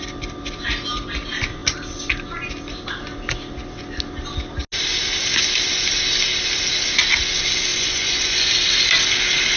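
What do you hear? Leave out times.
A fork stirring and clicking among raw seasoned chicken pieces in a bowl.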